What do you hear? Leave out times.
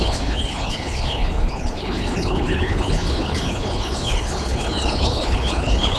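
A steady, busy chatter of many birds chirping and twittering, high-pitched.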